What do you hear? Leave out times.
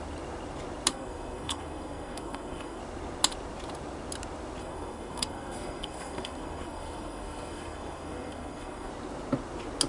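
Small, sharp clicks and taps of fingers and fingernails prising at the plastic coal load in the bunker of a Hornby SE&CR H Class model locomotive, as it is worked loose.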